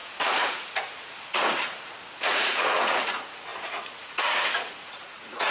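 Locking pliers being released one by one from a sheet-metal trunk extension panel and pulled off, each giving a sharp metallic clack: about six clacks, roughly a second apart.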